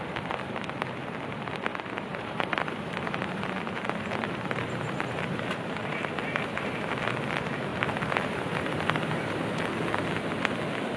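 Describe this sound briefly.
Steady rain falling, a dense patter of many small drop taps.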